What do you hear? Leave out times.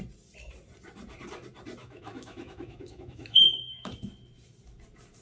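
Crayon scratching and rubbing on paper as a drawing is coloured in, with soft thumps on the table.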